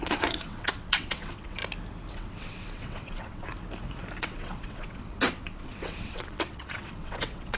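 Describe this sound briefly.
Close-up chewing of a mouthful of cooked octopus tentacles: irregular wet smacking and clicking mouth sounds.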